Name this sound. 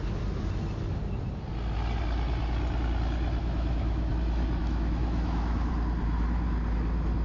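tractor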